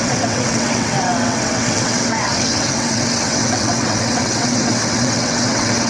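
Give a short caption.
US Navy LCAC air-cushion landing craft running on its air cushion, its gas turbines, lift fans and two ducted propellers making a loud, steady rushing noise with a constant hum.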